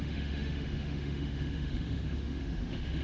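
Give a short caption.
Spec Racer Ford Gen3 race car's engine running under way on track, with wind and road noise. The engine note steps to a new steady pitch a few times.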